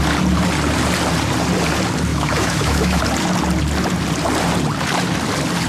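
Choppy sea water splashing and sloshing against a floating shark cage, with a steady low rumble underneath.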